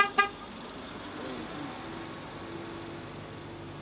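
Car horn, a 2019 Ford Mustang's, giving two short chirps in quick succession right at the start, followed by a faint steady hum.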